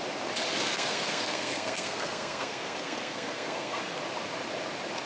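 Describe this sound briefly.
Shallow forest stream running over stones at a trail ford.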